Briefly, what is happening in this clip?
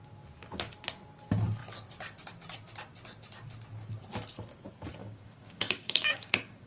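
Clear slime mixed with purple clay being kneaded and squeezed by hand, making sticky crackling clicks and squelches.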